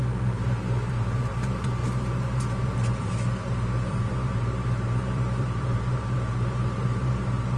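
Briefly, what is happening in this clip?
A steady low room hum with a faint high whine over it, unchanging throughout, with a few soft rustles and clicks of paper flyers and cards being handled.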